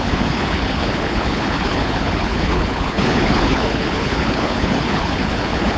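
Steady rushing of wind and sea on a moving high-speed ferry, slightly louder and brighter about three seconds in.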